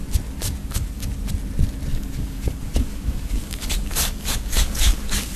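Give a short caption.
Metal scraping tool drawn in repeated strokes over oiled skin on a back, a soft rubbing swish with each stroke.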